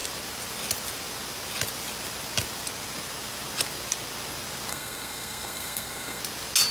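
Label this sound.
hoof rasp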